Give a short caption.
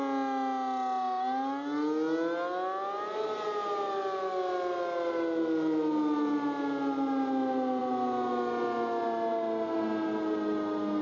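ACA P-50 rotating outdoor warning siren sounding a test wail.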